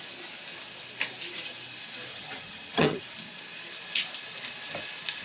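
Kitchen handling noise: a few short knocks and clatters of a plastic basin and metal pots, the loudest about two and a half seconds in, over a steady low sizzling hiss from pans cooking on a gas stove.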